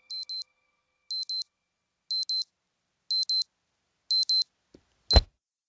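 Red square alarm clock beeping in quick pairs about once a second, each pair a little louder, until a hand slaps it off with a sharp thump about five seconds in, cutting the last beep short.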